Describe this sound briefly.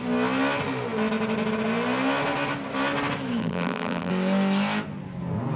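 An old Toyota Corolla sedan's engine revving hard during a burnout, the revs rising and falling again and again over spinning, squealing tyres.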